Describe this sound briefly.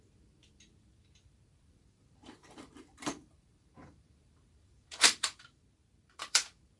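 Lever-action rifles being handled on a shooting bench: a scatter of separate clicks and knocks of wood and metal.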